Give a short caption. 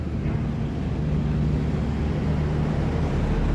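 Street traffic.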